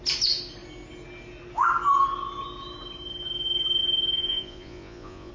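African grey parrot vocalizing: a sharp click-like sound, then a short call that drops in pitch, then one long, steady high whistle that grows louder before cutting off.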